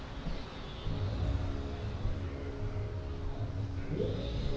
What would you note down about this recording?
A Friday night walk around downtown Roanoke, Virginia. Binaural, Sony PCM-M10, MM BSM-8